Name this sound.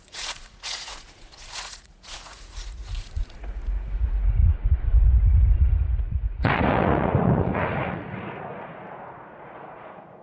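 gunshot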